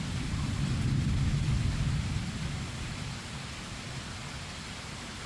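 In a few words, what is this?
thunderstorm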